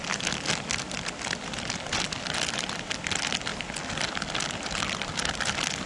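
Chopped vegetables and shrimp sizzling and crackling in a hot nonstick frying pan on a camp stove, while chunks of marinated steak are poured in from a plastic bag.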